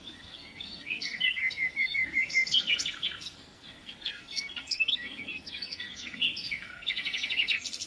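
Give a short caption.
Songbirds singing.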